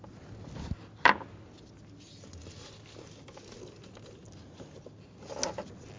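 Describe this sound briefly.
Gloved hand rustling and fumbling among parts at the back of the intake manifold, with scattered light clicks.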